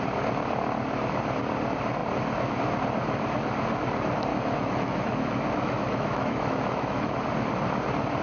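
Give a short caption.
Ilyushin Il-14's Shvetsov ASh-82T fourteen-cylinder radial engine running at a steady speed with its propeller turning, in a ground test run after its oil cooler was replaced.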